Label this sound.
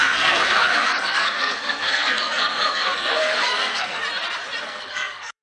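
laughter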